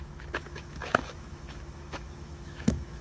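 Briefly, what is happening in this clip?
Footsteps and irregular sharp knocks on asphalt, about a dozen spread unevenly.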